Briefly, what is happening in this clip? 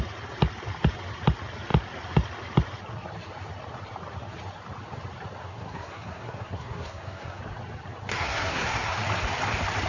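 Flowing stream water, a steady rushing hiss that cuts abruptly louder and quieter a few times.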